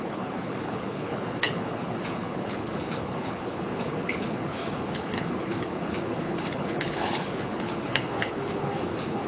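Scattered light clicks and ticks of a small screwdriver driving screws into a drive bracket on a 2.5-inch SSD, over a steady low hiss. Two sharper clicks stand out, about two seconds in and about eight seconds in.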